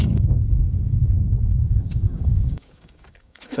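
Wind buffeting the microphone on an open boat deck: a loud, uneven low rumble with a few light clicks, which cuts off suddenly a little under three seconds in. A man's voice begins near the end.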